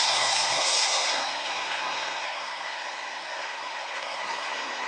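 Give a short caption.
Farm tractor engine running hard at a tractor pull.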